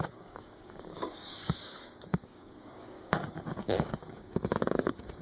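Irregular clicks, knocks and crackling, with a short hiss about one and a half seconds in: handling noise from a handheld camera being moved around a cluttered desk.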